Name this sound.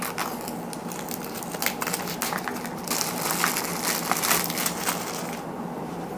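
plastic wrapper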